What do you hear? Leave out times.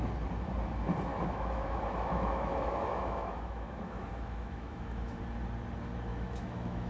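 Running sound of a JR East E231-series 0-number motor car (MoHa E230) with a Mitsubishi IGBT-VVVF inverter, heard inside the car at speed: a steady rumble of wheels on rail.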